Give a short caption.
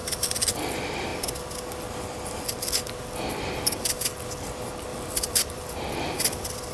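Vegetable peeler paring a raw potato into long thin strips.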